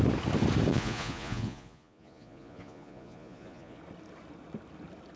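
Wind buffeting the microphone and sea water rushing past the hull of a sailboat under way. It cuts off suddenly about one and a half seconds in, leaving only a faint, steady background hush.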